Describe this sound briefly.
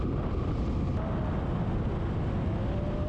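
Royal Enfield motorcycle riding at highway speed, its engine under a steady rush of wind on the microphone.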